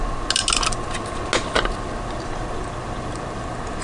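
Paper strips rustling as they are handled on a card, then a single sharp click about one and a half seconds in with a softer one just after.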